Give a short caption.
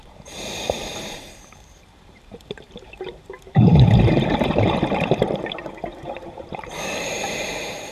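A scuba diver breathing through a regulator underwater.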